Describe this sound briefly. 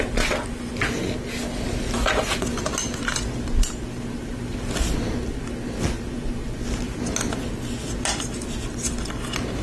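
Lego Technic plastic pieces clicking and clattering as they are handled and pressed together, in irregular short clicks throughout.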